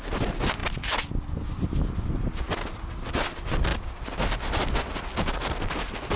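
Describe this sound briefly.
Handling noise from a camera microphone rubbing against a jacket while walking: a run of irregular scrapes and knocks over a low rumble.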